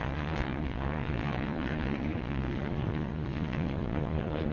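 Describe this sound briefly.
Aircraft flying overhead during an air-show display.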